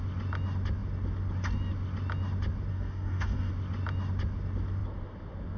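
Footsteps on brick pavers at a steady walking pace, a sharp step about once a second, over a steady low rumble.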